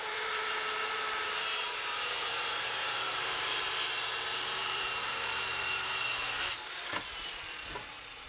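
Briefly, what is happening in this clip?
Electric power saw cutting through a wooden board, its motor pitch sagging and recovering as the blade bites.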